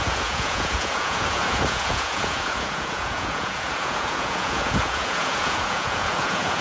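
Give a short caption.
Steady rain on the roof overhead: an even hiss with a few soft low thumps.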